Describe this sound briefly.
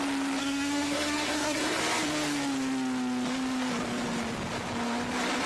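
Legends car's Yamaha motorcycle four-cylinder engine at racing speed, heard from inside the cockpit. The engine note climbs steadily and drops sharply several times as the driver lifts and shifts through the corners.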